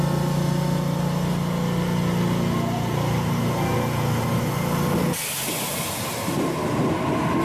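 JR Kyushu 817 series electric train pulling away from the platform: a steady low hum of its equipment, a sudden hiss of air lasting about a second, about five seconds in, then the motor whine rising in pitch as it accelerates.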